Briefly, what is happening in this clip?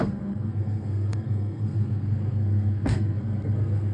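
Steady low hum of commercial kitchen machinery.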